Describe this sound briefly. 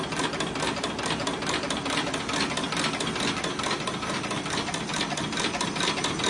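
JL-Z200 automatic non-woven folding and cutting machine running, its folding and cutting mechanism clattering in a fast, even rhythm as it folds the web into stacked sheets.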